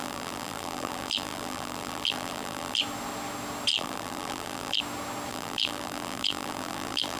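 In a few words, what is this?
cat and bird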